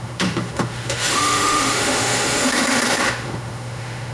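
DeWalt Gyro cordless screwdriver running for about two seconds as it backs out a screw from an enclosure cover, a steady motor whine with a quick run of clicks near the end.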